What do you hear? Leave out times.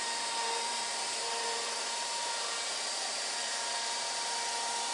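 Electric chainsaw on a Logosol chainsaw mill ripping a two-inch plank lengthwise off a squared log: a steady, even motor whine with the chain cutting wood.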